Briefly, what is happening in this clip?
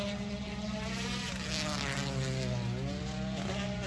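Rally cars' engines revving hard, the pitch rising and falling again and again with throttle and gear changes.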